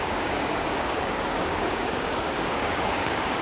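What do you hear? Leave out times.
Steady rush of falling water, an even roar without pauses.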